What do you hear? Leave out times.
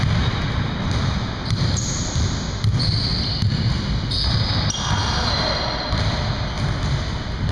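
Basketball game in a gym: the ball bouncing on the hardwood floor, short high sneaker squeaks, and players' voices calling out, all echoing in the large hall.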